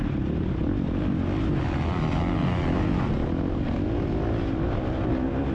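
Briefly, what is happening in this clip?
Husqvarna FC350 motocross bike's 350 cc four-stroke single-cylinder engine under race load, its pitch rising and falling repeatedly as the throttle is worked on and off.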